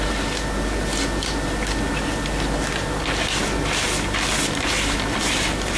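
A cloth rubbing across an inked etching plate in short swishing strokes, working the ink into the etched lines. The strokes come closer together from about three seconds in.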